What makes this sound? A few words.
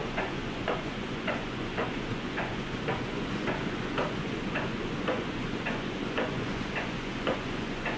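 clock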